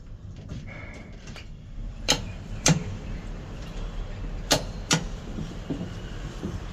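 Fuji foot-pedal passenger lift in operation: a low steady hum sets in about one and a half seconds in, with sharp mechanical clicks in two pairs, the second pair a couple of seconds after the first.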